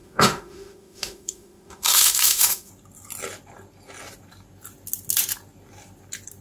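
Crispy baked chicken skin crunching as it is bitten and broken: a loud crackly crunch about two seconds in and a shorter one near five seconds, with small crackles between. About half a second in there is a single sharp knock.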